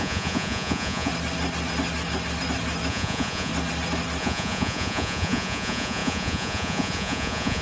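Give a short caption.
Manual Logan metal lathe running steadily with its chuck spinning, while a boring bar turns a brass tenon.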